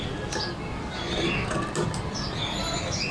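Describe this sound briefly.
Scissors snipping through fabric: soft cutting rustle and blade clicks.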